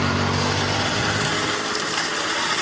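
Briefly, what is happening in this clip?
An engine running steadily with a low hum.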